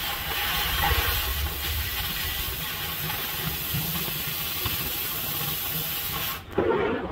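Oxy-fuel cutting torch hissing steadily as it cuts through a steel pipe wall. The hiss stops abruptly about six and a half seconds in, followed by a couple of short noises near the end.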